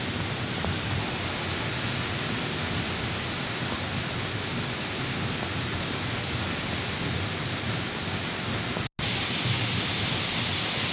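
Steady rushing of a tall, roughly 100 m waterfall falling into a pool. It breaks off for an instant about three-quarters of the way through, then carries on slightly louder.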